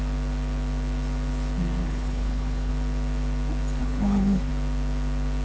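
Steady low electrical mains hum.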